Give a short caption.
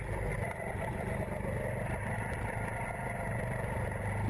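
Go-kart engine running hard at high revs, its pitch stepping up and down.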